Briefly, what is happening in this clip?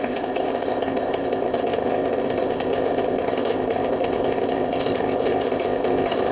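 Ported Neotec NH872 two-stroke chainsaw, newly assembled and just started, idling while its throttle is blipped in quick rev-ups.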